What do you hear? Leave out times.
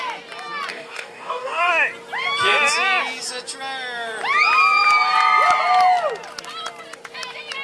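A group of young girls cheering and whooping, with long shouts that rise and fall in pitch, over scattered clapping.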